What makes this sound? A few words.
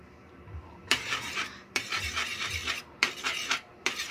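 utensil on pan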